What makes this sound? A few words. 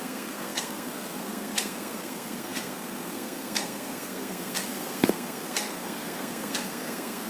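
clock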